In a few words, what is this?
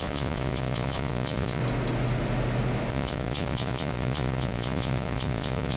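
ticking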